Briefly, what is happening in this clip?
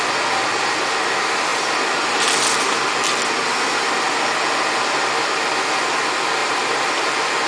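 Arizer Extreme Q vaporizer's built-in fan running steadily on high speed, blowing vapor into a plastic balloon bag. A few brief rustles of the bag's plastic break in.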